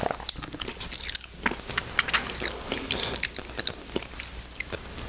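A plastic spoon scraping around the inside of a plastic sundae cup, then soft ice cream and hot fudge being eaten from the spoon, with an irregular run of short, sharp, wet mouth clicks and lip smacks.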